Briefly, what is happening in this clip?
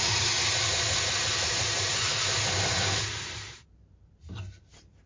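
2x72 belt grinder grinding the bevels of a knife blade cut from an old saw blade disc, with the blade held in a bevel jig against the belt. The grinding is steady and comes in two long stretches, each cutting off suddenly. A few light clicks follow.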